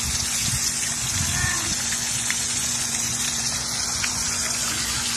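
Pond aerator fountain spraying: a steady hiss of falling water, with uneven low rumbling on the microphone and a steady low hum underneath.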